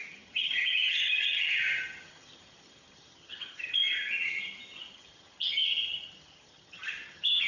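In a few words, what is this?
bulbul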